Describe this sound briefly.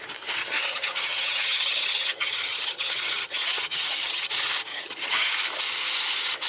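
Ordinary dry sandpaper rubbed by hand along a rusty Suzuki Let's 4 scooter axle shaft to take off surface rust: a steady scratching hiss.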